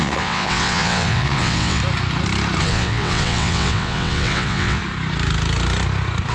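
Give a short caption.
A modified garden tractor's small engine runs steadily under load as it is driven.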